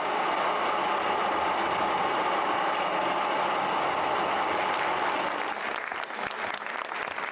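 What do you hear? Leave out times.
Theatre audience applauding.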